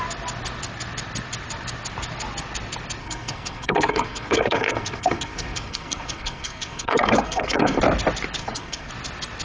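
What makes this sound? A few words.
sprinkler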